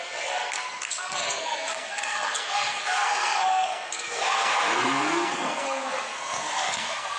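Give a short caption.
Live basketball game sound in a large gym: a basketball bouncing on the hardwood court amid indistinct voices of players and crowd, all echoing.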